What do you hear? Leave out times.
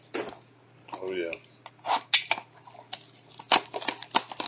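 Clear plastic shrink-wrap on a trading-card box crinkling and tearing as it is slit and peeled off by hand, in irregular rustling bursts with sharp crackles.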